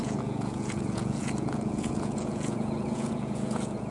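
A steady low mechanical hum made of several held low tones with a fine even pulse, like an engine running at idle; one of the explorers wonders whether it could be a truck.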